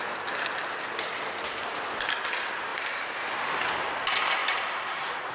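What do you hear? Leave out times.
Ice hockey play: skate blades scraping on the ice, with sharp clacks of sticks and puck now and then.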